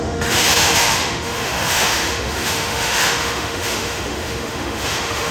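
A steel spreading blade scraping across a concrete floor as it spreads a white floor coating, in repeated rasping strokes about one a second, over a steady background hum.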